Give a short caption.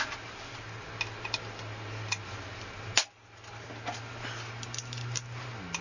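Irregular metallic clicks, clinks and rattles of hands and tools working fasteners and parts while taking the top off a motorcycle's air filter housing, over a low steady hum.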